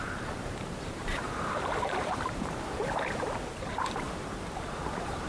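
Small river waves lapping at the shore: a few soft, irregular splashes over a faint steady hiss.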